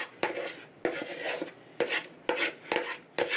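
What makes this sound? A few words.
spatula scraping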